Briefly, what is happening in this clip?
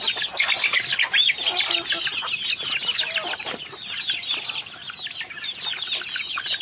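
A flock of young chickens feeding, clucking and peeping without pause over the clicks of beaks pecking feed off concrete.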